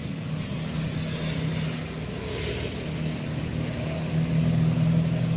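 Traffic on a wet street in the rain: a steady hiss of rain and tyres on the wet road, with motorbike and car engines passing. A heavier engine hum grows louder over the last second or two as a truck draws near.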